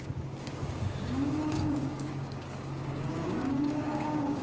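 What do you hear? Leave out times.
Cattle mooing.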